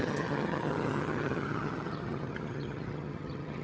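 A motor vehicle passing by, its noise swelling early on and fading away over a steady low engine hum.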